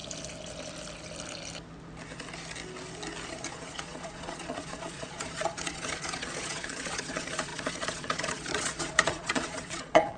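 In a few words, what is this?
whisk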